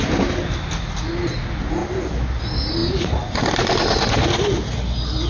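Domestic pigeons cooing, a low coo repeated over and over, and about halfway through a short burst of clattering wingbeats as a pigeon takes off from the roof.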